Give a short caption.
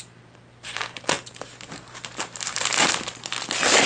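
Brown paper and tape of a mailed parcel being torn open and crumpled by hand: irregular crinkles and rips.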